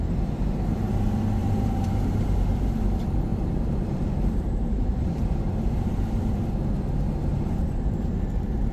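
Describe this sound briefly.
Semi-truck heard from inside the cab while driving: a steady drone of engine and road noise, its engine hum growing stronger and easing off at times.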